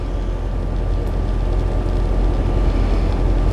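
Steady low hum of room tone, growing slightly louder, with no distinct event; the oil being drizzled makes no audible sound.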